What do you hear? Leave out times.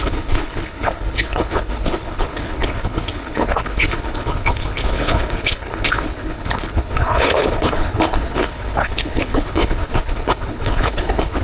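Close-miked mouth sounds of someone eating spicy curry instant noodle soup with chewy beef skin.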